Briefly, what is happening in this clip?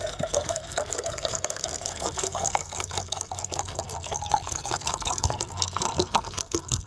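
Water poured from a plastic bottle into a stainless steel cook pot, splashing steadily, with a tone that rises slowly as the pot fills.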